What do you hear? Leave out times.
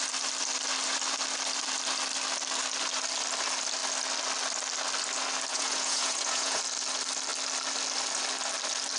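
Marinated chicken pieces deep-frying in hot oil in a kadai.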